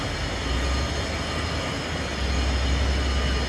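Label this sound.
locomotive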